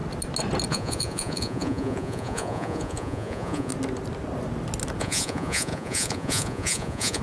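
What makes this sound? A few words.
hand tools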